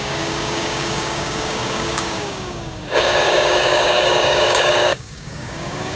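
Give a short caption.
Grundig portable AM radio giving steady static with faint whistles gliding in pitch as it picks up a homemade Tesla coil driver running near 1.25 MHz in the AM band.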